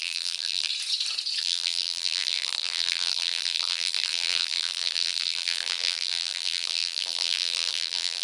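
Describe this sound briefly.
Salted fish frying in hot oil in a wok: a steady hissing sizzle with fine crackles.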